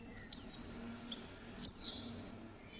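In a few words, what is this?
white-eye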